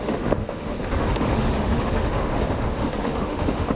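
Wind rushing over the microphone, with the rumble and rattle of a mountain bike rolling over rough trail: a steady low roar dotted with small clicks and knocks.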